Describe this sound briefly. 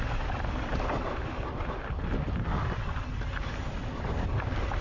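Wind buffeting the microphone while a mountain bike rolls fast over dry dirt singletrack. Tyre noise runs underneath, with occasional knocks and rattles from the bike over rough ground.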